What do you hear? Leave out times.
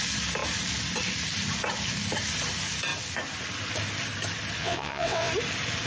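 Food sizzling in a hot metal wok while it is stir-fried with metal spatulas: a steady frying hiss with frequent scrapes and clacks of the utensils against the pan.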